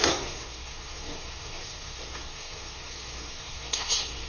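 Chicken and onion-tomato masala frying in a kadhai, with a steady low sizzle. A metal spoon knocks against the pan at the start as black pepper powder is tipped in, and a wooden spatula scrapes the pan about four seconds in.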